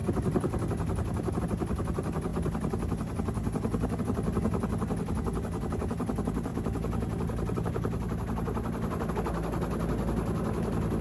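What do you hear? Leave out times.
Bell UH-1 Huey helicopter's two-bladed main rotor chopping in a rapid, steady beat over a steady engine drone, heard from on board.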